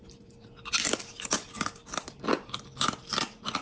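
A twice-fried homemade potato chip being bitten and chewed: a quick, irregular run of sharp crunches starting about a second in. The crunch shows how crisp the chip is.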